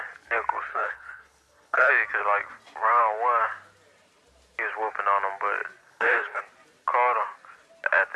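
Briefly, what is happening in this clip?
Speech only: a man talking, with short pauses.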